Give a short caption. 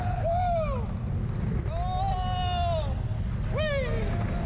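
Steel launched roller coaster train running at speed, with a steady loud roar of wind and track rumble.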